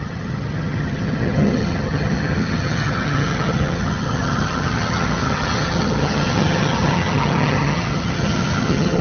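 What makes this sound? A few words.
thunder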